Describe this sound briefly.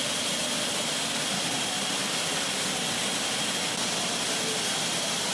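Steady hiss of moving air in a car spray-paint booth, with a faint high whine held through it.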